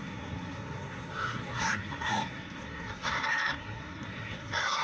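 Waterfowl calling around ducks feeding on the water: four or five loud, nasal calls come in the second half, over a steady low background.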